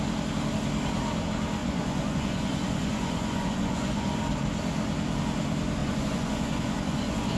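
Steady low hum with a faint hiss, unchanging throughout; no snoring or breathing rhythm is heard.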